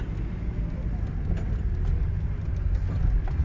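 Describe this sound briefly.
Steady low engine and road rumble of a vehicle driving slowly over a dirt track, heard from inside the cab.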